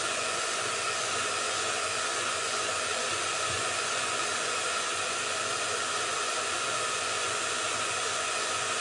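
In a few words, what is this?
hair dryer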